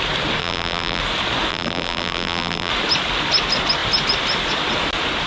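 Steady rush of flowing river water, with a small bird's quick series of high chirps starting about three seconds in and lasting about two seconds.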